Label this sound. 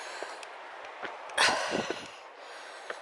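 breathing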